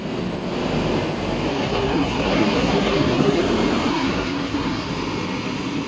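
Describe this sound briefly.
Scania K230UB Euro V single-deck diesel bus pulling away from the stop.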